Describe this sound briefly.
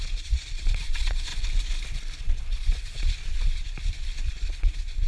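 Mountain bike rolling along a leaf-covered dirt trail, heard through a GoPro: tyres hissing over fallen leaves, irregular sharp knocks and rattles from the bike over bumps, and a heavy low rumble on the microphone.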